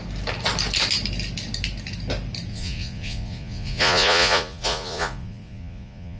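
Two bursts of clicking and clattering, about a second in and again about four seconds in, the second louder.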